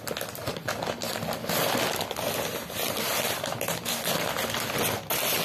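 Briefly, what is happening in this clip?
Plastic courier mailer bag crinkling and rustling as it is handled, with many sharp crackles.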